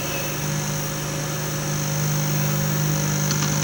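Steady electrical hum with faint higher whines, most likely from the small inverter board running a cold-cathode lamp off a 9-volt battery, with a short low sound right at the very end.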